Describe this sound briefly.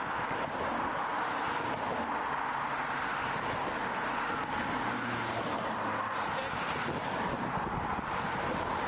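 A convoy of team support cars driving past one after another, giving a steady, unbroken noise of engines and tyres on the road.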